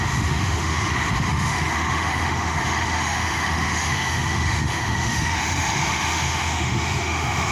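A large engine running at a steady speed: a constant drone with several steady tones over a noisy hum.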